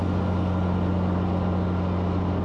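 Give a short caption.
Cabover semi truck's diesel engine pulling steadily at highway speed, with road and wind noise.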